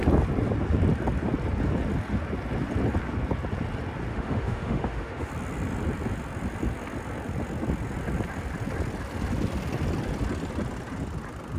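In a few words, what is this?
bicycle ride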